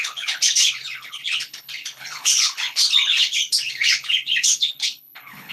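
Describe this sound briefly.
Budgerigars chattering and warbling, a busy, unbroken stream of quick high chirps and squawks with a few short pauses.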